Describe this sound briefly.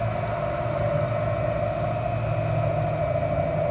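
Milwaukee cordless drill running a Hole Dozer hole saw, cutting into the plastic wall of a food-grade barrel: a steady motor whine with the saw grinding through the plastic.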